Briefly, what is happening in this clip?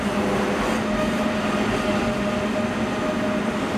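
Container freight train hauled by an EF81 electric locomotive rolling past, the wagons' wheels rumbling on the rails with thin wheel squeals that come and go.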